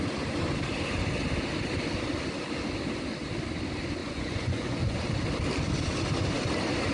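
Wind buffeting the microphone in uneven gusts over the rush of small waves breaking on a sandy shore.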